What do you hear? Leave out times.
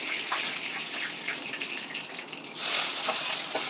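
Tadka in hot mustard oil in a kadai.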